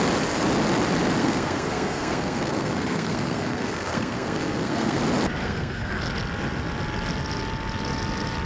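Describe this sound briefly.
Quanum Observer electric RC plane in flight, picked up by its onboard camera: a steady rush of wind and propeller noise.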